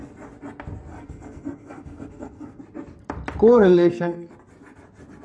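Chalk writing on a blackboard: quick scratching and tapping strokes as words are written out, broken by a single spoken word about three and a half seconds in.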